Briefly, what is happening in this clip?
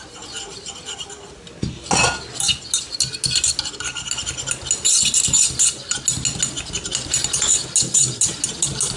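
A thin utensil stirring fast in a small stainless-steel pot, clicking rapidly and steadily against the metal as two heated phases of a hand cream are beaten into an emulsion.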